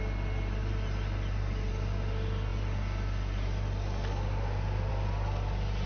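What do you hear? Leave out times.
Hydraulic excavator's diesel engine running steadily, heard from the operator's cab, with sharp knocks and rattles now and then as the bucket works loose soil.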